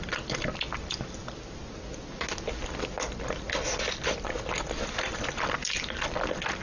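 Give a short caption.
Close-miked chewing of a mouthful of rice mixed with spicy seasoned cockles (bul-kkomakjang) and crushed seaweed: a steady run of small wet clicks and crunches.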